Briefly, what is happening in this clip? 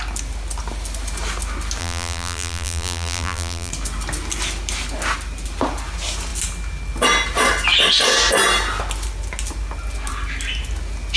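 A dachshund sniffing and snuffling close to the floor in short bursts.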